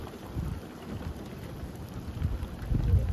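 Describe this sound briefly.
Thunderstorm arriving: gusty wind rumbles irregularly against the microphone over a steady hiss of rain.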